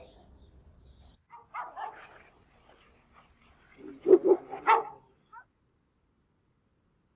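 Dog barking: a few barks about two seconds in, then a quick run of about four louder barks between four and five seconds in.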